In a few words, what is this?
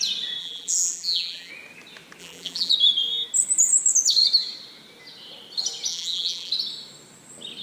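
birds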